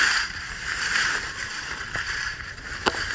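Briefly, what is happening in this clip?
Skis hissing and scraping over packed groomed snow on a downhill run, the noise rising and falling as the skier turns.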